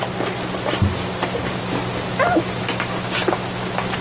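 One-week-old Airedale terrier puppies suckling at their mother, with many small wet clicks and smacks and a short squeaky whimper from a puppy about two and a half seconds in. There is a soft thump about a second in, over a steady low hum.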